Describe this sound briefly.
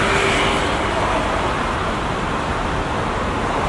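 City street traffic.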